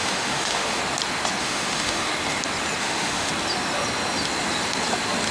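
Railway station ambience: a steady background hiss with a few brief sharp clicks or chirps, two about half a second in and one near the end.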